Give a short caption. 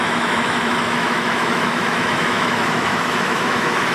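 Claas Tucano 440 combine harvester running under load while harvesting rapeseed: a steady engine drone with threshing and header noise.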